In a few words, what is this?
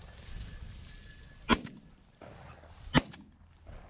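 shotgun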